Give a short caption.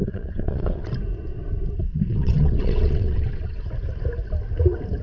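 Muffled underwater water movement heard through an underwater camera: a steady low rumble with irregular gurgles.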